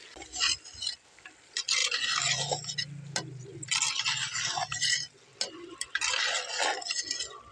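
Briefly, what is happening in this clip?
Wooden spatula stirring and scraping potatoes and greens in a clay cooking pot, in a series of separate strokes.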